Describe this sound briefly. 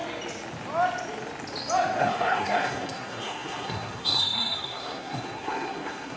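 Basketball game sounds in a gym: the ball bouncing on the hardwood floor, players' voices shouting in bursts that echo in the hall, and a couple of short high sneaker squeaks.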